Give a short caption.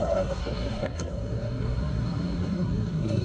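Scattered clicks and knocks of hands and a screwdriver working the plastic and metal parts of a partly dismantled photocopier, over a steady low rumble.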